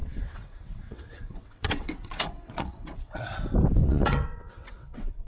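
Getting into a John Deere tractor cab: steps on the metal ladder and the cab door being opened and shut. It comes as a run of knocks and clunks, the loudest about three and a half seconds in, with a brief squeak after it.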